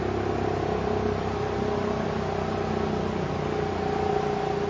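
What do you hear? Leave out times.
A motor running steadily.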